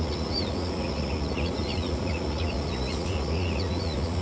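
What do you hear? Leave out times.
Many small birds chirping, short arched chirps that keep coming throughout, over a steady low hum.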